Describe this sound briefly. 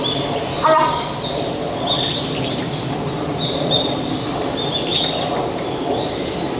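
Large-billed crow (jungle crow) giving its unusual call.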